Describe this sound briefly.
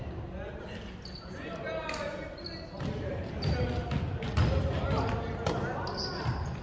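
Indistinct voices in a school gymnasium, with a ball thudding on the hardwood floor or being struck several times at irregular moments.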